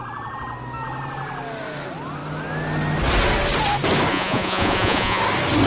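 Police car sirens wail, their pitch sliding down and back up over the engines of an approaching chase. About three seconds in, a car speeds past with a loud rush of engine and tyre noise.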